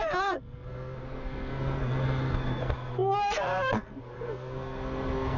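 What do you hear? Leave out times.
Triumph Street Triple 765 RS inline three-cylinder engine running steadily at cruising revs, heard from the rider's helmet camera with wind noise over it.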